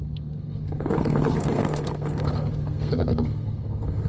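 Used motor oil escaping from around a just-loosened spin-on oil filter and pattering down, starting about a second in, heaviest for a second and then tapering off.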